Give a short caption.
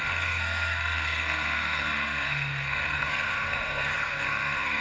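Stock car engine running steadily, heard from inside the cockpit, its pitch wavering a little up and down without any hard revving.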